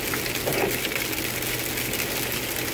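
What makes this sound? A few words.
windshield wiper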